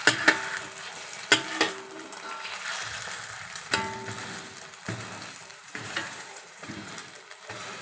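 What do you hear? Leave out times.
Omelette frying in hot oil in a wok, sizzling steadily, while a metal spatula scrapes and knocks against the wok at irregular intervals, each strike ringing briefly off the pan.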